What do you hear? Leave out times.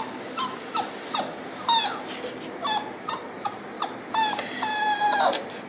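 Miniature Australian Shepherd puppy whimpering: a string of short, high-pitched whines, many falling in pitch.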